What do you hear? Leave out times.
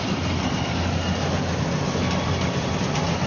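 Malkit 997 combine harvester cutting and threshing wheat: its diesel engine, header and threshing machinery running together in a loud, steady mechanical din.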